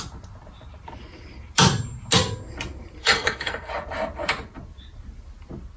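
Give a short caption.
Click-type torque wrench ratcheting in short runs of sharp clicks while camber plate bolts are tightened to 20 N·m.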